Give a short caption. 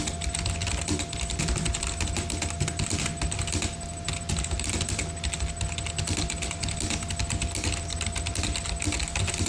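Typing on a computer keyboard.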